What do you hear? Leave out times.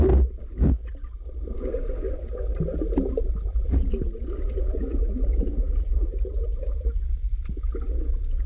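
Water sloshing and gurgling, heard with the microphone underwater or at the surface, over a steady low rumble.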